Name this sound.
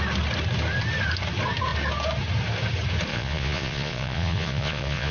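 bird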